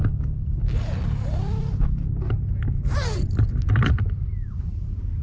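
Zipper on a mesh insect net being pulled open in one long stroke about a second in, then the net fabric rustling, with a few sharp clicks near the four-second mark. A steady low hum runs underneath.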